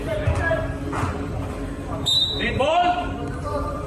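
Indoor five-a-side football play: the ball is kicked a couple of times with dull knocks, there is a short sharp high squeak a little past two seconds, and a player gives a brief rising shout near the end, all in a hall's echo.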